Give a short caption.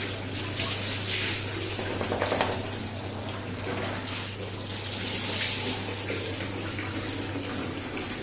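Water running and splashing over a dog's coat and onto a tiled bathroom floor during a bath: a steady hiss of water with irregular splashes. A steady low hum runs underneath.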